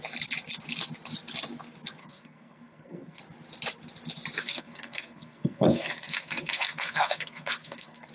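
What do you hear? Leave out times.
Wrappers of 1989 Score football card packs being torn open and crinkled in gloved hands, in repeated rustling bouts, with cards shuffled out and a few soft knocks as they are set down on the table.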